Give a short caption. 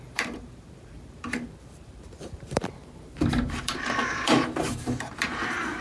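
Button presses and the tape transport mechanism of a JVC TD-W317 cassette deck clicking and clunking as it changes mode, in a series of sharp clicks.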